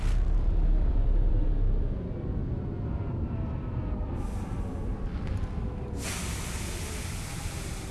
Powerdown (Big Machine)
My goal with learning sound is creating immersive soundscapes and imaginative moments. I want to create fantastic art, and I can’t reach the peak of my imagination without help. Big thanks to this community!
Also, go check out the profiles of the creators who made and recorded the elements of this sound:
Engine, engine-fail, Powerdown, Reactor, Ship, Spaceship